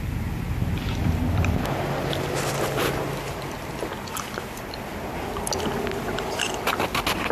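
Near-quiet room tone with faint scattered clicks and light rustling, the clicks bunching together near the end.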